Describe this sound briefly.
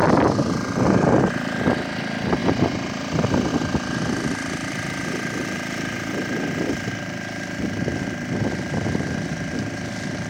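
Suzuki outboard motor running steadily at cruising speed, pushing an inflatable boat across the water.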